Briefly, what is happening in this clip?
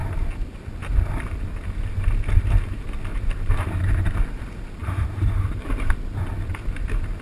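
Mountain bike descending a rocky dirt singletrack: a steady low rumble of wind on the action camera's microphone and tyres on the dirt, broken by frequent knocks and rattles as the bike hits bumps.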